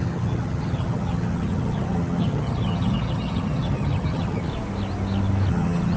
Xiaocukeng, Pinglin Dist., New Taipei City - a small mountain road
Next to a small mountain road, Insects sounds, traffic sound, The sound of water droplets
Sony PCM D50
Xindian District, 小粗坑路, 21 February 2012